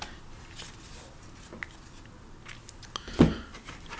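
Trading cards being handled on a tabletop: light scattered clicks and taps of cards and a plastic toploader being set down and picked up, with a soft thump about three and a half seconds in.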